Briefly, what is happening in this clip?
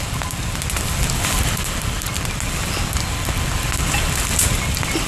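Open wood fire crackling, with about a dozen sharp, irregular pops from the burning logs.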